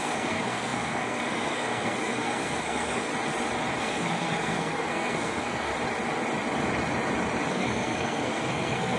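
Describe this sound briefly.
Metal lathe running steadily while turning a small steel hand-pump valve part.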